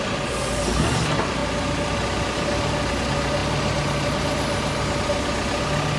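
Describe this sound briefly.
Caterpillar 432F2 backhoe loader's four-cylinder diesel engine running steadily while the machine stands still, with a steady whine over the engine note.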